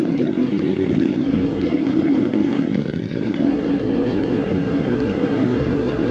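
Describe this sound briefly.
Motorcycle engine running while riding, its pitch rising and falling repeatedly with the throttle.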